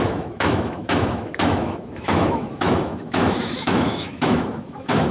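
Steady knocking, about two sharp knocks a second, each with a short ring after it.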